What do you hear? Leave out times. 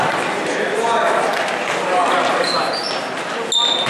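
Sounds of a basketball game on a hardwood gym floor: a ball bouncing, brief sneaker squeaks, and players and spectators calling out.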